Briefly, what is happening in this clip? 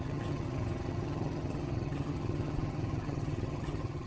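Suzuki DR 650 RS single-cylinder four-stroke motorcycle engine running under way.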